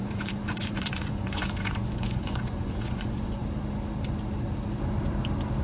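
Crackling and rustling of a roll of glossy wrapping paper being picked at and handled, dense for the first couple of seconds and then only an occasional click, over a steady low hum.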